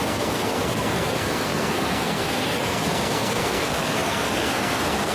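A fast forest creek rushing over rocks in whitewater, a steady, unbroken wash of water noise.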